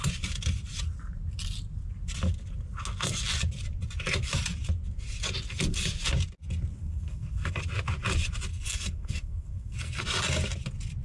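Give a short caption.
Chef's knife slicing mini sweet peppers on a white cutting board: irregular cutting and scraping strokes, with a few sharper knocks of the blade on the board.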